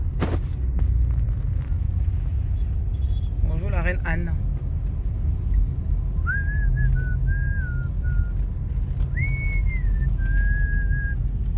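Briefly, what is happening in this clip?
Steady low road and engine rumble heard from inside a moving car.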